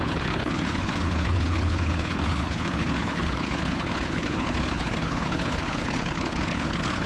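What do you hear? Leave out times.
Portable tilting-drum concrete mixer running steadily, its drum turning, while wet concrete pours out of the tilted drum.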